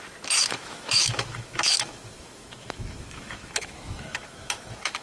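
Socket ratchet wrench clicking as it is swung back and forth on a bolt of a tractor's rear gearbox housing: four loud rasping ratchet strokes about two-thirds of a second apart, then a few lighter single clicks.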